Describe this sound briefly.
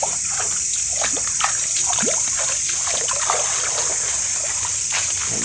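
Scattered small splashes and rustles of people walking through wet rice-field vegetation, over a steady high-pitched chorus of night insects.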